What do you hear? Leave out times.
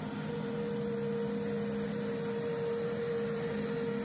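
Sukhoi Superjet 100's PowerJet SaM146 turbofan engines running at low taxi power: a steady whine over a rushing hiss.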